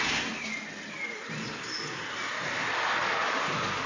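Birds chirping, with a short noisy burst just after the start and a steady hiss of open-air ambience that swells slightly towards the end.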